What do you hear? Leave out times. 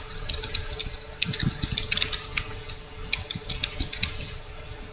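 Computer keyboard typing: irregular runs of clicking keystrokes over a steady low hum.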